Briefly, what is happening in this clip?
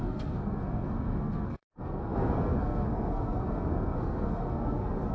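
Steady vehicle noise.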